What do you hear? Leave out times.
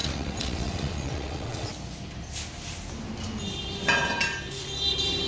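Light metal clinks from a T-handle wrench being turned on a brake hydraulic cylinder held in a steel vise.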